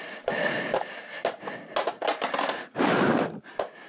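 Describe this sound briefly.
Breathing close to the microphone in irregular puffs, with a few sharp plastic clicks from handling a Nerf blaster and its magazine.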